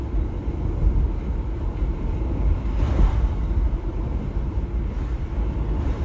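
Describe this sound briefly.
Steady low road and engine noise inside a moving car's cabin, with a few faint knocks now and then and a brief small squeak late on.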